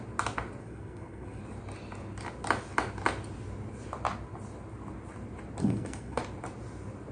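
Small screwdriver clicking against the screws and plastic bottom panel of a Dell G5 gaming laptop as the panel screws are loosened: scattered light clicks, three sharp ones in quick succession about three seconds in, and a duller knock about six seconds in.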